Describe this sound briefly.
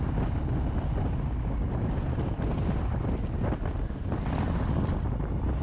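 Harley-Davidson V-twin engine running as the motorcycle is ridden along town streets.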